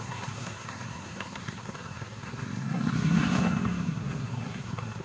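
A small motorcycle engine running at a steady pitch, growing louder about three seconds in and then fading, as a motorbike comes close through the shallow flood water on the road.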